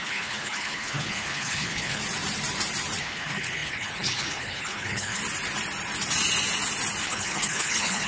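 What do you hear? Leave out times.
Fully automatic single-wire chain link fence machine running, weaving wire into diamond mesh: a steady mechanical noise.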